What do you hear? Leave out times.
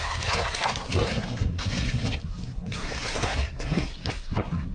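Hooked redfish thrashing and splashing at the water's surface in irregular bursts, over a steady low rumble of wind on the microphone.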